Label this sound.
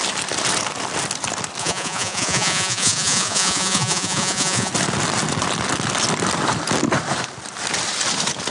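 plastic bag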